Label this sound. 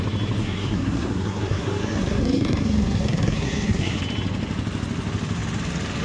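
auto-rickshaw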